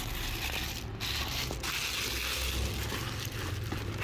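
Plastic packaging and bubble wrap crinkling and rustling as they are handled in a cardboard box, loudest about halfway through, with a few sharp crackles.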